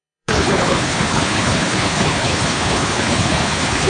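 Torrent of muddy floodwater rushing past, a loud, steady rush of water that starts about half a second in, with faint voices under it.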